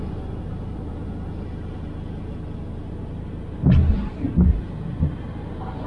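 Steady low rumble of a Ford Focus ST Mk4 on the move. Three short, dull thumps come a little past the middle, under a second apart, the first the loudest.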